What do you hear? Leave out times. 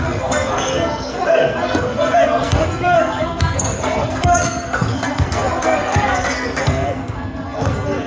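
Basketball being dribbled on a hardwood gym floor during a game, repeated bouncing thuds echoing in a large hall, with players' and spectators' voices throughout.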